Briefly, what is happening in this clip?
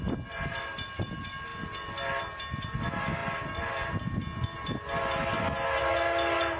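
Amtrak Silver Star locomotive's multi-chime air horn giving a horn show: many short and long blasts.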